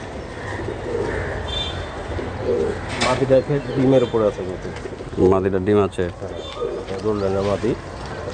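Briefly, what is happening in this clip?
Domestic pigeons cooing several times, in wavering low calls.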